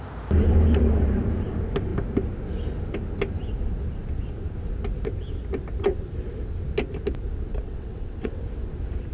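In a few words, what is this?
car interior trim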